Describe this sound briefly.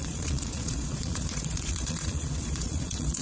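French toast frying in butter in a pan: a steady sizzle with a scatter of small pops and crackles.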